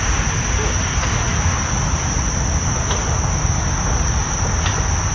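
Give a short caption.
A steady, unbroken high-pitched insect chorus from the surrounding grass and trees, over a low steady rumble.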